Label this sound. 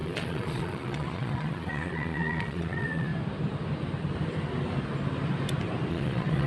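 rooster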